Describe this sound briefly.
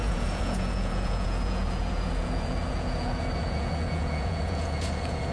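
Norfolk Southern EMD SD70ACe diesel locomotives running at low speed, a heavy engine rumble under a steady high whine.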